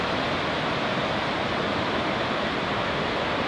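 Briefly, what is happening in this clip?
Whitewater rapids of the Hinterrhein river rushing over boulders, a steady noise of churning water.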